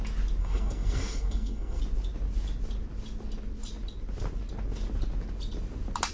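Clicks and knocks of an ice-fishing rod and reel being handled, with one sharper knock about six seconds in, over a steady low rumble of strong wind buffeting the ice shack.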